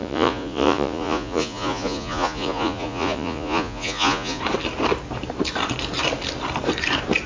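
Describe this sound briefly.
Crunching bites of frozen ice blocks dusted with matcha powder: dense, irregular crackling and crunching as the ice is bitten and chewed, several bites overlapping.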